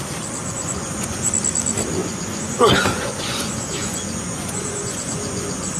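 Insects chirping in short, high, pulsed trills repeating at a steady pace, with one brief loud sound falling in pitch about halfway through.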